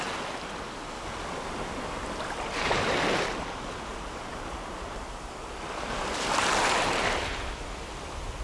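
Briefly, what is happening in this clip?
Small ocean waves breaking and washing up a sandy beach.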